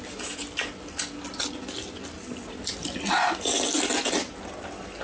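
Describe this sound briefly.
Thick noodles in spicy sauce being slurped up from chopsticks.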